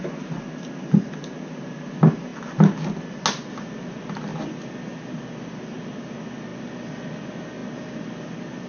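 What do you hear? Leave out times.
Small plastic and metal RC rock-crawler axle parts clicking and tapping as they are handled and fitted by hand: a few light clicks.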